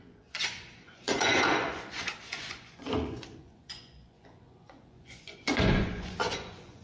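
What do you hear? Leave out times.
Sheet-metal coupon clanking and knocking against the turret punch's steel die turret as it is slid in and handled: a series of separate metallic clatters, each with a short ring.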